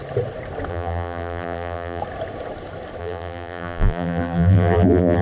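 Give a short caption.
Scuba regulator exhaust bubbles heard underwater.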